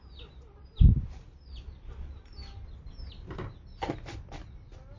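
Chicks peeping over and over, short high calls that fall in pitch, about two a second. A loud thump about a second in and a few sharp clicks around four seconds.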